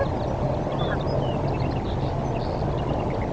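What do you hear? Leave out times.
Geese honking.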